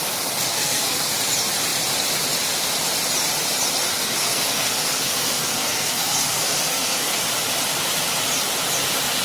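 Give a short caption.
Stream water rushing and splashing over rocks through a broken masonry check dam: a steady, unbroken noise.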